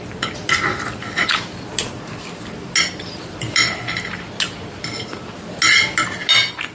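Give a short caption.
Table knife and fork clinking, tapping and scraping against a plate while meatballs are cut up, in irregular sharp clicks with a few quick runs of taps.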